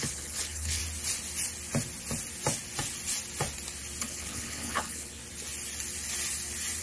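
Leftover rice frying in a nonstick pan with a steady sizzle, while a spatula stirs and turns it, making irregular scrapes and taps against the pan.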